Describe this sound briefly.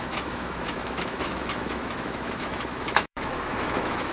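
Motorhome on the move, heard inside the cab: steady engine and road noise.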